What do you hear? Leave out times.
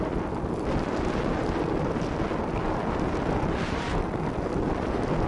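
Heavy wind rush and buffeting on the microphone of a Honda CBR150R held flat out at about 140 km/h, near its top speed, with its single-cylinder engine running high in the revs underneath.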